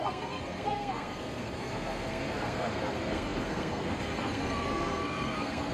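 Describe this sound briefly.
Airbus A320 jet engines running at taxi power as the airliner rolls along the taxiway: a steady noise with a faint constant whine.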